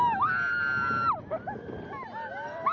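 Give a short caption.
Roller-coaster riders screaming: about four long, held, high-pitched screams one after another.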